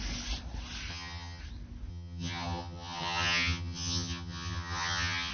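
Soft, intermittent rustling and rubbing of fabric close to the microphone, in a string of short patches.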